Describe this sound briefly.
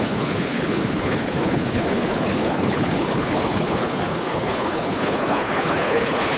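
Steady rushing water sound, even and unbroken with no swells.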